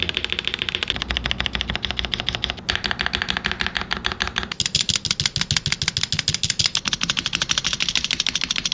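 Keycaps on stabilized keys (spacebar, shift, enter) rapidly pressed over and over, a fast stream of plastic clacks from stock screw-in stabilizers. About four and a half seconds in, the clacks get brighter and sharper when the board changes from a KBD67 Lite R1 with stock Cherry stabs to a D60 Lite with stock KBDFans stabs, which do not come pre-lubed or clipped.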